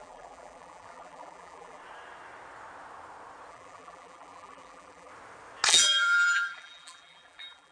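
Hanging steel plate target struck by a .50-calibre air rifle slug: a sudden loud clang that rings on for about a second, then a fainter second clang as the swinging plate knocks again.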